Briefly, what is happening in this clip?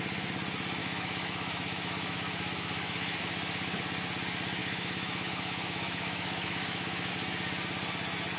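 Band sawmill running steadily as pine logs are fed through and sawn into slabs: a constant machine hum with a broad hiss over it, unchanging throughout.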